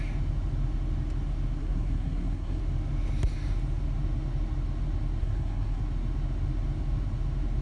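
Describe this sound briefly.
Ford F-350 pickup's engine idling, heard inside the cab as a steady low rumble.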